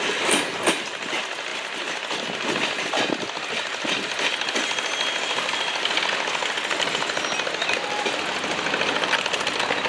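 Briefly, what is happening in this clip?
Indian Railways express passenger coaches rolling past, their wheels clicking rhythmically over the rail joints.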